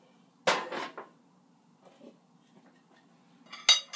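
Air fryer basket knocking and clattering as it is handled and set down: a single clack about two-thirds of a second in, then a sharper, louder clatter of several quick hits near the end.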